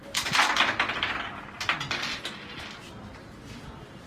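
Carrom striker shot into the wooden carrom men: a dense clatter of pieces clacking against each other and the board's wooden frame, followed by a second, shorter burst of clacks a little over a second later.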